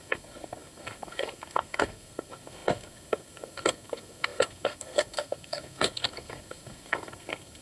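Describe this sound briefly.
A package being handled.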